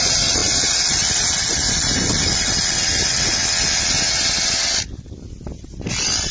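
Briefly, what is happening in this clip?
A cordless rotary hammer drill hammers and bores into hard volcanic rock.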